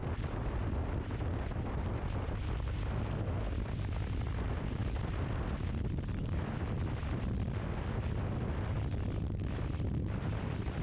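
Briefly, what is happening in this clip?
Loud, steady wind buffeting on the microphone of a Royal Enfield Continental GT 650 being ridden at high speed, with the bike's 650 cc parallel-twin engine running underneath.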